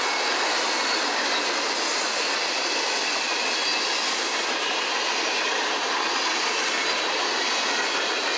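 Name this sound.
train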